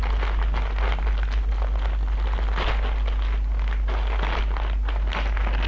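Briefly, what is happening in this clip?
Plastic courier mailer bag being pulled and torn open by hand: irregular crinkling and rustling of the plastic with a few sharper snaps, over a steady low hum.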